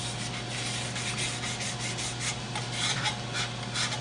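Wet sandpaper rubbed by hand over a varnished mahogany hull model slick with soapy water: soft, irregular scrubbing strokes, a little louder about three seconds in.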